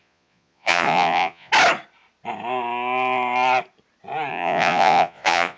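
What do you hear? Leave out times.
Doberman puppy barking and growling over and over in short loud calls.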